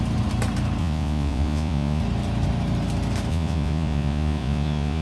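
A steady low mechanical hum, like an engine or motor running at a constant speed, with a few faint clicks over it.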